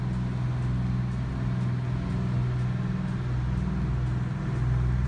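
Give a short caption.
A large sport-fishing yacht's engines running at cruising speed: a steady low drone that throbs slowly, over the rushing of its churning wake.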